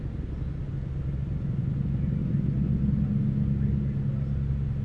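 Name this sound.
engine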